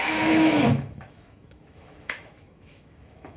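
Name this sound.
power drill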